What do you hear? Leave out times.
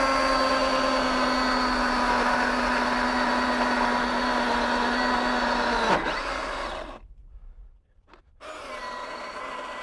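Milwaukee M18 FUEL 2727 brushless cordless chainsaw running under load as the bar tip plunges into a wet oak log, its pitch sinking slowly as the cut loads the motor.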